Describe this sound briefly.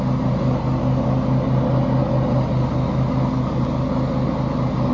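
Riding lawn mower engine running at a steady speed while mowing, an even hum that holds its pitch throughout.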